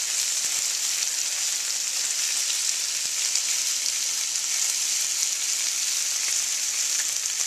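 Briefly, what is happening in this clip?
Bacon strips frying in a hot pan: a steady sizzle with constant fine crackling and spitting of the fat.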